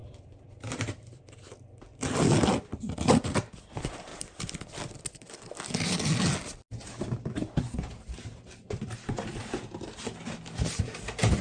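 A cardboard shipping box being opened: tape and cardboard tearing in several rips, the loudest about two seconds in and again about five to six seconds in, then flaps scraping open and crumpled packing paper rustling.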